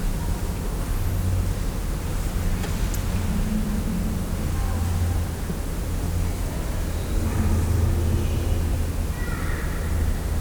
Limburg an der Lahn, Deutschland - inside cathedral ambience
ambience late Sunday afternoon, inside the cathedral (Limburger Dom)
(Sony PCM D50, DPA4060)